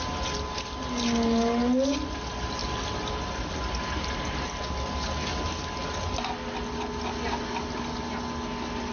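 Parts-washer pump running, with solvent streaming from its flexible nozzle and splashing over a distributor housing held in the basin. A steady hum sits under the flow and changes note about two-thirds of the way through. A brief pitched, squeak-like sound about a second in is the loudest moment.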